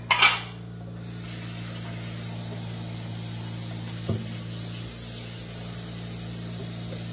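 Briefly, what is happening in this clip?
Dishes and cutlery clinking and clattering at a kitchen sink.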